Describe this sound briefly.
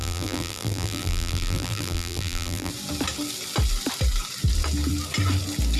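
Onions, ginger and chilies sizzling in hot oil in a wok, with a metal ladle stirring and scraping against the pan in frequent short clicks.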